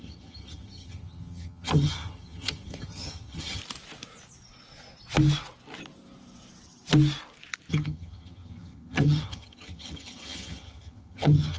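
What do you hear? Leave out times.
Axe chopping into the side of a somewhat green log.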